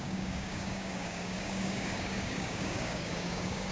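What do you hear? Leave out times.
Wind noise on the microphone with a steady low hum under it, wavering slightly in pitch, like a motor running.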